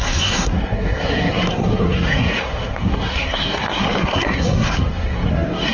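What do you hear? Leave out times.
Shimano Spheros SW 6000 spinning reel being worked while a hooked bluefish is fought in, a mechanical winding sound over a steady low rumble of wind on the microphone.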